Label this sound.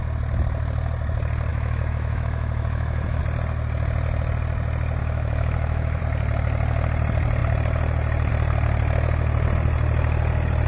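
tractor engine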